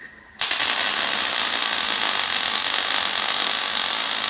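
EWM Picomig 180 Puls MIG/MAG welder striking a short-circuit arc on 2.5 mm steel sheet with pulse switched off. After a brief hiss, the arc starts suddenly about half a second in and crackles steadily and densely, the typical sound of a short arc.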